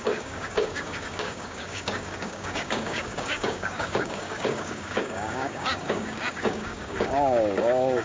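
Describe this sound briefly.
A large flock of domestic ducks quacking and calling together, a dense continuous chatter of many short calls, as they are moved off a duck boat onto a rice field.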